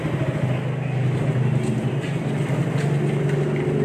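A steady, low droning hum of a running engine or motor.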